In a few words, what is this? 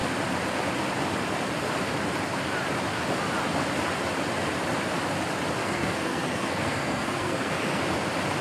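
ambient noise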